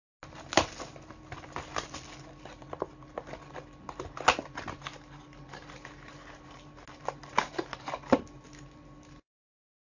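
Foil-wrapped trading-card packs being torn open and crinkled by hand, with irregular sharp crackles and clicks from the wrappers and cards, over a faint steady hum. The sound cuts out completely for about a second at the start and again near the end.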